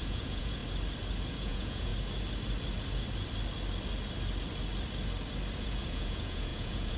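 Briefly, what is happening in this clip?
Steady traffic and engine noise around a stopped car.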